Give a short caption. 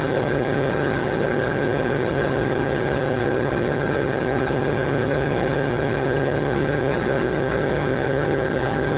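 Steady hum of a steam boiler's automatic water feeder running, feeding water slowly through its restricting orifice to refill the boiler after the low-water cutoff tripped.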